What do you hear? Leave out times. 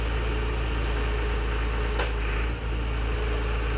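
Compact four-wheel-drive tractor's engine idling steadily just after being started.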